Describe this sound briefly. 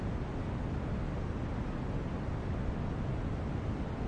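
Steady tinnitus-masking white noise: an even, unchanging rushing hiss, heavier in the low end than in the highs.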